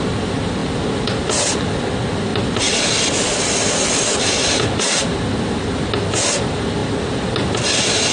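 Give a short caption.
Three small hobby servos driven together by a servo tester, whirring with a high, hissy sound as their horns swing: first in several short bursts.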